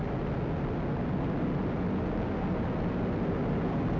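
Atlas V rocket climbing after liftoff, its RD-180 first-stage engine and strap-on solid rocket boosters making a steady, deep rumbling noise.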